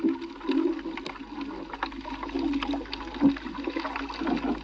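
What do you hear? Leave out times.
Muffled underwater sound picked up by a camera in the sea: a low rushing murmur with many scattered sharp clicks and crackles.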